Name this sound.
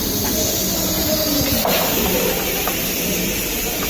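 refrigerant hiss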